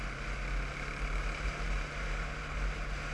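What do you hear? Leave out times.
Quad bike (ATV) engine running steadily at cruising speed, its note stepping up and down a few times.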